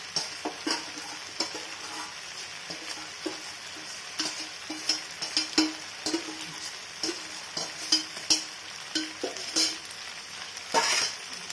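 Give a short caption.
Macaroni with paneer and masala sizzling in a non-stick wok while a spatula stirs and scrapes through it, with frequent short knocks of the spatula against the pan.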